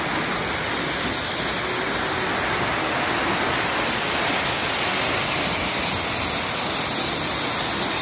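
Glencar Waterfall: a steady, even rush of falling water.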